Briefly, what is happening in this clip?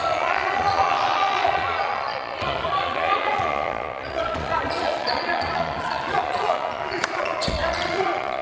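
Basketball game in a gymnasium: a ball bouncing on the hardwood court amid continuous shouting and chatter from players and the bench, echoing in the large hall.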